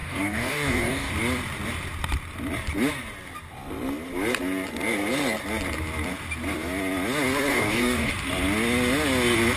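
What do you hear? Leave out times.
Enduro dirt bike engine under way on a rough trail, its revs repeatedly climbing and dropping as the throttle is worked through the gears.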